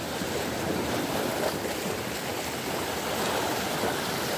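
Rough sea waves washing on the shore, a steady rushing noise.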